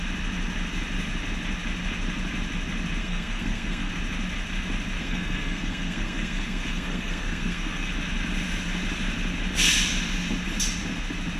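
A fire engine's diesel engine idling steadily while the truck stands still. Near the end there are two short hisses of compressed air from its air brake system: one loud hiss of about half a second and a shorter one a second later.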